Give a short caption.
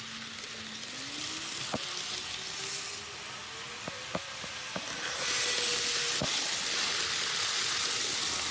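Model trains running past close by: a hissing rush of wheels on track that swells loudest late on.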